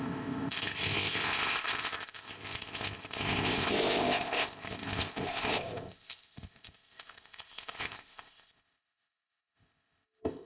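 Plastic bag crinkling as pierogies are poured out of it into an air fryer basket, with knocks as they land. Loudest about four seconds in, then it thins out to scattered clicks.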